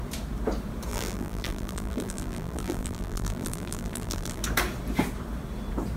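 Scattered light clicks and taps from students working quietly at their desks, over a low steady hum. A louder pair of clicks comes about five seconds in.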